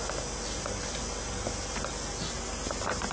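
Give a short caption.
Scattered light clicks and taps.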